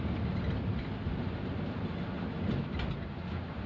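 Steady running noise inside an intercity bus's cabin in heavy rain: engine and tyre rumble on a wet road, with a brief cluster of clicks about two and a half seconds in.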